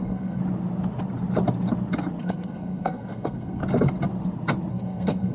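Light, scattered clicks and taps of metal parts as the aluminium front casing of a J-type overdrive is worked down over the rear casing, its rods being lined up with their holes. A steady low hum underneath.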